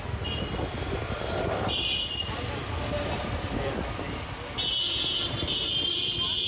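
Busy street traffic heard from a motorbike: engines and road noise, with vehicle horns honking, the longest horn blast about four and a half seconds in.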